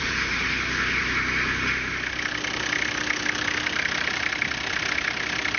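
Toyota Land Cruiser 80 engine running at idle just after starting, its newly fitted fan and air-conditioner belts turning so they can bed in before a final tension check. The engine note eases slightly about two seconds in.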